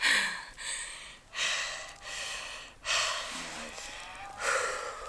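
A person breathing hard close to the microphone: four loud, noisy breaths, about one every second and a half.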